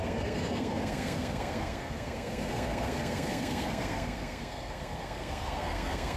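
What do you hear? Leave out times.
An express passenger train hauled by a WAP-7 electric locomotive runs through close by at speed. The long rake of coaches rumbles past with wheels clattering rhythmically over the rail joints, swelling and ebbing.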